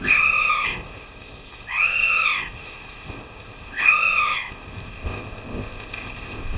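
Northern goshawk calling: three drawn-out, mewing wails, each rising and then falling in pitch, about two seconds apart.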